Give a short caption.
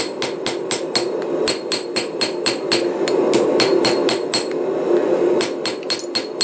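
Hand hammer forging red-hot steel held in tongs on a chain-draped steel anvil.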